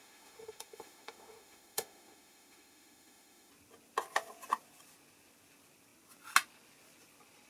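Scattered small clicks and taps of a plastic control-cavity cover being unscrewed and lifted off the back of an electric guitar. There is a quick cluster of clicks about halfway through and one sharper click about two thirds of the way in.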